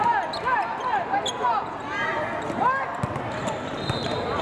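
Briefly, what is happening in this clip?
Basketball game sounds on a hardwood court: the ball bouncing, sneakers squeaking in many short chirps, and players and spectators talking and calling out throughout.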